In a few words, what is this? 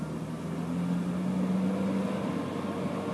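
chipper truck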